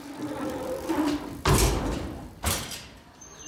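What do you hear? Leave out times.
A mountain bike being ridden, with a series of knocks and rattles.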